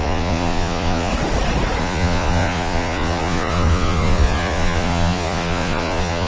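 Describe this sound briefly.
A large waterfall in heavy flow: a loud, steady, unbroken rush of falling water, deep at the bottom end.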